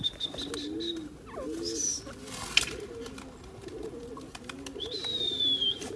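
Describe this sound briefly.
Grey francolins calling.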